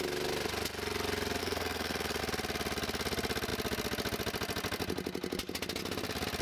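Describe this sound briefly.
UTB DT445 tractor's diesel engine running steadily.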